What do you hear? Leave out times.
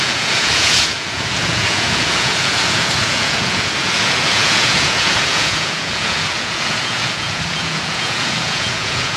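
Wind buffeting the microphone and water rushing past the hulls of a Leopard 45 sailing catamaran on a beam reach at about 9 knots in about 22 knots of wind, a steady noise that swells slightly now and then.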